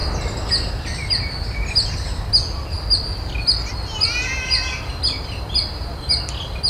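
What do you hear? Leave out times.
Outdoor wildlife ambience.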